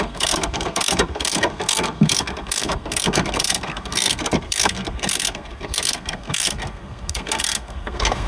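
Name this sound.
ratchet wrench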